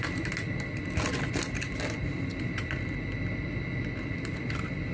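Clear plastic doll packaging crinkling and crackling as it is handled, with scattered sharp clicks, most of them in the first three seconds.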